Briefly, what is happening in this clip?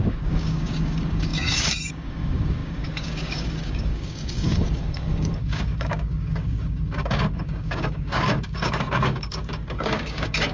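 Steel chain and tools clinking and knocking against a Jeep Wrangler's bare front hub and brake rotor as the hub is chained down onto a steel car hood.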